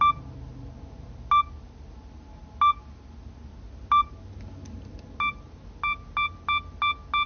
Sony Camera 10 sec self timer and shutter
Recording of my Sony A7ii self timer set to 10 secs featruing the shutter snap at end. Recorded on the Tascam MK 100 - II.
alpha, shutter, a7iii, camera, sony